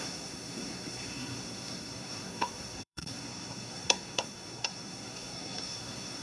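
Steady low room hum with a few light, ringing clinks of tableware: one about two and a half seconds in, then three in quick succession around four to five seconds in. All sound cuts out for an instant about three seconds in.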